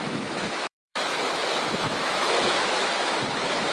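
Steady rush of wind on the microphone over choppy water washing below, broken by a brief dropout about a second in.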